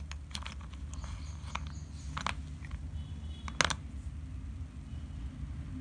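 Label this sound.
slate pencils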